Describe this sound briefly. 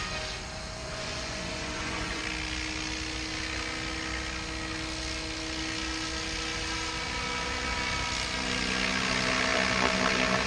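Goblin 700 radio-controlled helicopter in flight: a steady rotor and motor hum with a constant whine, swelling louder and sweeping in tone several times as it passes closer.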